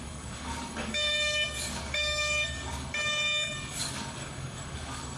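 A warning horn on a potting and conveyor line gives three short beeps about a second apart, over the steady hum of the running conveyors and a few light knocks.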